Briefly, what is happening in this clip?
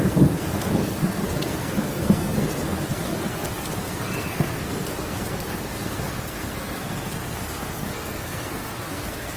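Heavy rain pouring onto wet streets.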